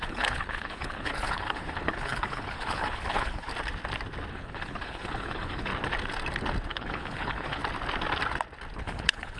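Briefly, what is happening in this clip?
Mountain bike riding fast down a dirt and stone singletrack: tyres rolling and crunching over the trail, with frequent clicks and knocks as the bike rattles over bumps, and wind rumbling on the microphone.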